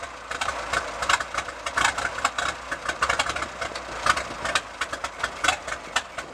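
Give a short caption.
Parrett antique tractor's engine running steadily with a rapid, even firing beat as the tractor drives slowly on its steel wheels.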